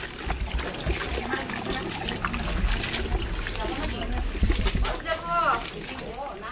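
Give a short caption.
A steady, high-pitched chorus of crickets carries on throughout. Over it, water sloshes and splashes as hands stir and rinse slices in a plastic bucket.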